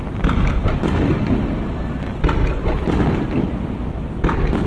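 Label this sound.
fireworks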